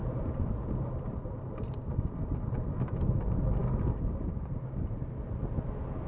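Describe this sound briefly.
Steady low rumble of wind and road noise picked up by a bike-mounted camera while riding, with cars passing on the adjacent road now and then.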